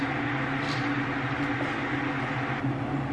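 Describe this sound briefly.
A steady mechanical hum with a low drone, running evenly throughout.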